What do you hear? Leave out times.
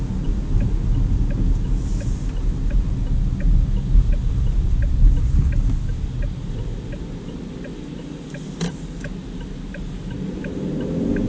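Low in-cabin rumble of the DongFeng Forthing T5 EVO on wet roads, from its tyres and 1.5-litre turbo engine.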